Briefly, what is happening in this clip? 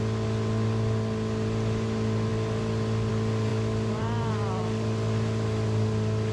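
A boat engine running at a steady low drone, over the rushing hiss of a waterfall.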